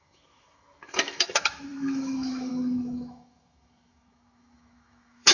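The cooker with its RidgeMonkey pan is slid back into place. A quick clatter of knocks about half a second in is followed by a rumbling slide of about a second and a half, and there is a single sharp click near the end.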